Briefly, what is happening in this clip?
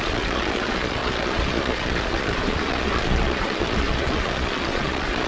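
Steady rush of running water from a stream.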